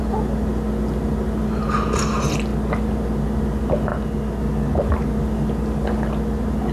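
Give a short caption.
Close-miked chewing of food: soft scattered mouth clicks over a steady low hum.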